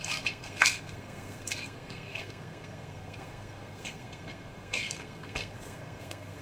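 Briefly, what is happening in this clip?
Hard 3D-printed plastic parts being handled and set against each other: scattered clicks and light knocks.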